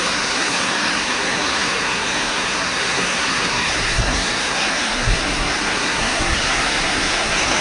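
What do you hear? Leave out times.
Steady rushing of the Brooks River's flowing water.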